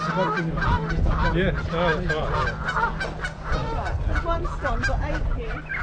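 A large flock of waterfowl calling, many short calls overlapping one another without pause.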